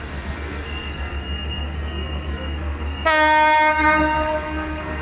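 Diesel locomotive horn sounding about three seconds in: one loud blast of under a second, then a brief second note that fades out. Beneath it runs the steady rumble of the passenger train rolling along, with a thin high steady tone.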